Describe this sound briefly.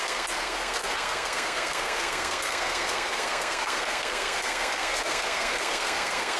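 Steady rain falling, with many small drops pattering.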